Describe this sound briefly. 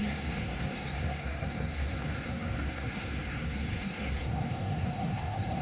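Low, steady rumble of 0 gauge model railway coaches rolling slowly along the track, with a faint hiss over it.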